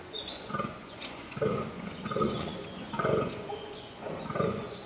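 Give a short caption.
Fallow deer buck groaning in the rut.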